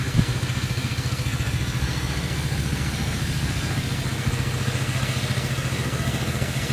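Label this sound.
water pump engine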